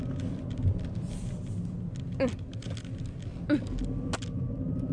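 Steady low engine and road rumble of a moving car, heard from inside the cabin. Two brief short sounds stand out, one about two and a half seconds in and one near four seconds.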